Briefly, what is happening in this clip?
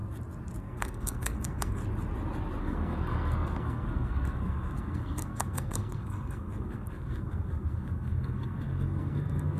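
Netherland Dwarf rabbit chewing a raw broccoli stalk very fast: a rapid, continuous run of crisp crunching clicks.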